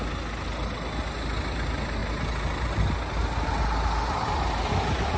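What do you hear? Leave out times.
BMW X4 engine idling, a steady low rumble.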